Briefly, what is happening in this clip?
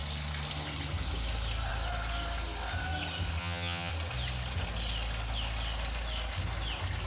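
Outdoor garden ambience: small birds chirping in quick, short falling notes through most of it, over a steady high-pitched hiss, with a few fainter lower calls.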